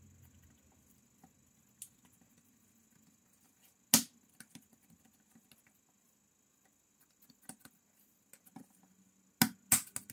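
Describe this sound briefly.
Dough being folded by hand on a stone countertop: soft handling noise with a few sharp clicks and knocks.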